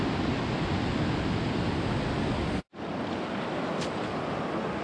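Steady rushing of a rocky mountain river's rapids, white water pouring over boulders. It cuts out for an instant about two and a half seconds in, then runs on a little quieter and thinner in the low end.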